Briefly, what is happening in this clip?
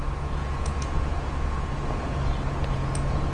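Computer mouse buttons clicking as photos are selected and dragged into place.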